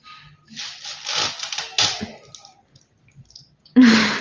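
Red metallic foil fringe curtain rustling and crinkling as a toddler grabs and pulls its strands, in two spells, the second starting suddenly and louder about four seconds in.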